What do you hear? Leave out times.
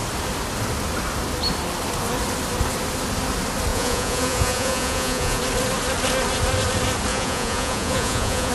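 Honeybees buzzing as they fly in and out at a hive entrance: a steady hum of many wings.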